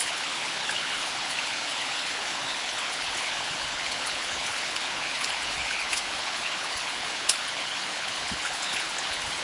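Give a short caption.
Steady rain falling, an even hiss with scattered louder drops ticking close by.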